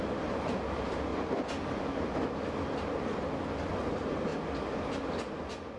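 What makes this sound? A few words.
train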